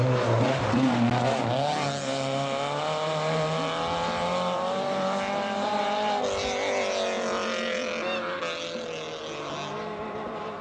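Rally car engine revving hard as the car accelerates away, its note climbing, dropping sharply about six and a half seconds in as it shifts gear, then fading as the car moves off into the distance.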